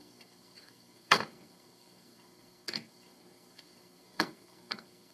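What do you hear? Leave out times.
Wire door of a plastic pet carrier clacking against its frame again and again as a cat inside pulls it shut and it swings open: irregular sharp clacks, a handful of loud ones among many lighter taps.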